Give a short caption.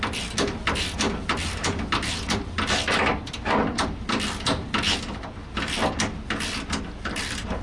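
Hand socket ratchet clicking in repeated runs of strokes as the panhard bar mounting bolts are worked loose.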